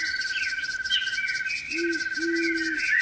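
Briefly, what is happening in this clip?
Nature ambience of birds chirping over a steady, pulsing insect trill.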